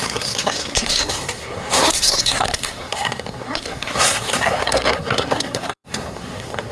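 Bare twigs and branches brushing, scraping and snapping against a handheld camera as it is pushed through a shrub: an irregular string of sharp clicks and rustles. The sound drops out completely for an instant about five and a half seconds in.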